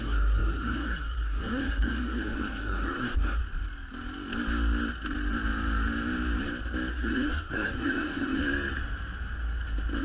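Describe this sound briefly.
Dirt bike engine revving up and down continuously as the throttle is worked on a rough trail, with a few sharp knocks from the bike.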